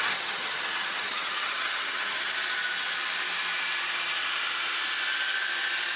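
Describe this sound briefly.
Belt grinder running with steel pressed against the abrasive belt.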